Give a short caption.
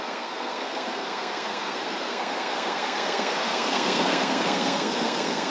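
Big ocean waves surging and breaking on a shore of volcanic rock and sand, with wind.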